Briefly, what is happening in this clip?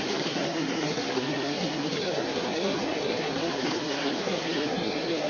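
Steady rush of ocean surf breaking on a sandy beach, with a few brief knocks from plastic buckets being handled.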